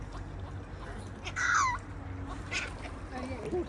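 Waterbirds calling around a feeding spot, with one loud call that falls in pitch about one and a half seconds in and a few shorter calls near the end.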